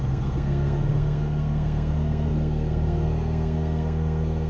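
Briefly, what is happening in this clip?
Cessna 172S's 180-horsepower four-cylinder Lycoming engine and propeller running steadily at power for takeoff, heard inside the cabin.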